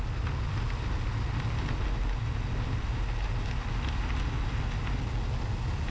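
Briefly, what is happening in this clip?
Steady rushing noise of riding a bicycle on studded winter tyres, with wind buffeting the camera's microphone. It is heaviest in the low end.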